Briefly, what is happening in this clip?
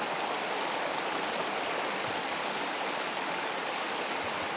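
Rocky stream running over stones and small cascades: a steady, unbroken rush of water.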